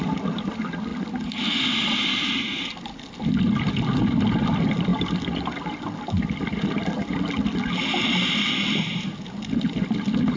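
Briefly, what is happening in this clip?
A scuba diver's regulator breathing, heard underwater through a GoPro dive housing.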